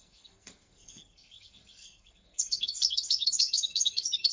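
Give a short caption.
A caged European goldfinch singing.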